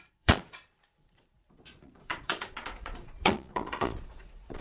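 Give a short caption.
A timed cowboy action shooting stage.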